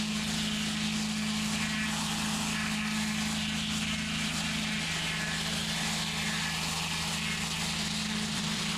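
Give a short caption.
Pressure-washer lance with a spinning turbo nozzle blasting block paving: a dense hissing spray over the steady hum of the machine.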